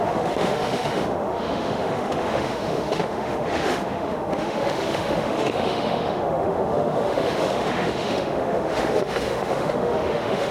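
Steady wind rushing over the microphone, with crinkling and crackling of the stiff white sheet layers of a flexible rifle-armor panel as they are peeled apart by hand. A few sharp crackles stand out, the loudest about nine seconds in.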